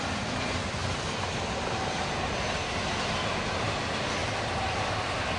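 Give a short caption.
Double-stack intermodal well cars rolling past, a steady rumble and clatter of steel wheels over the rail joints.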